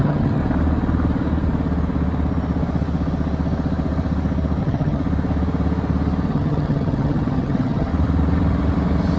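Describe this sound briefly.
Heavy truck's diesel engine running steadily as the truck drives slowly, a low continuous drone with road and wind noise over it.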